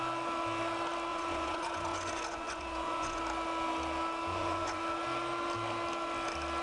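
Handheld electric mixer beating eggs in a bowl, its motor running at a steady pitch. Near the end it is switched off and the pitch falls as it winds down.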